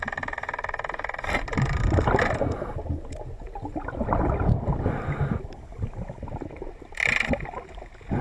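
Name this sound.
water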